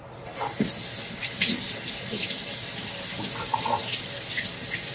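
Tap water running from a faucet into a stainless steel sink, splashing through the roots and old moss of an orchid held under the stream to rinse the moss out. The water starts about half a second in.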